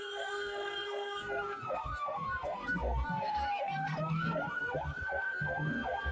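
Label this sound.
ambulance siren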